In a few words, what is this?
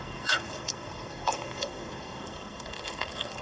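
plastic cup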